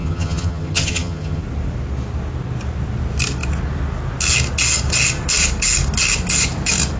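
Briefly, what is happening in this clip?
Hammer blows on a hand impact driver, in quick runs of three or four sharp metal strikes, with a longer run of about ten later on, working loose the rusted screws of an old metal cut-off saw's switch housing.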